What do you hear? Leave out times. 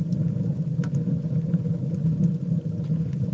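Wood fire burning in a stove's firebox: a steady low roar with scattered crackles.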